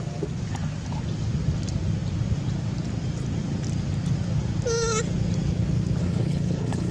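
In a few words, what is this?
baby monkey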